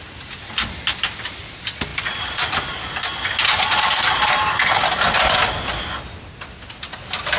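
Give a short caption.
Hard plastic clicks, knocks and rattles from a VCR's front bezel being fitted onto its chassis and snapped into place.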